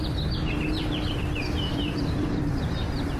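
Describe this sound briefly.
Small birds chirping and twittering in scattered bursts.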